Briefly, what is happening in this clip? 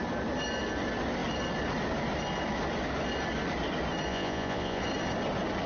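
MLW M420 diesel locomotive rolling slowly past at close range with its engine running.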